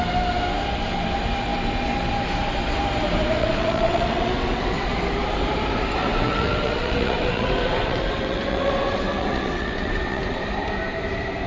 Longshan Temple Station, Taipei city - in the MRT station
Taipei City, Taiwan